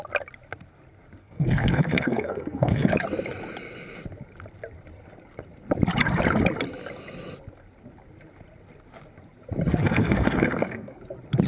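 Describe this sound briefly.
Scuba regulator exhaust.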